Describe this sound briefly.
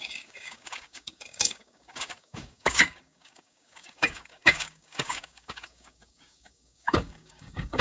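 Irregular metallic clinks and knocks of hands and tools on a motorhome's rear wheel hub as the wheel is worked off, with a few heavier thumps late on.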